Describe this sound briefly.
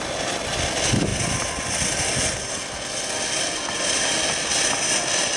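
Category 1 firework fountain burning.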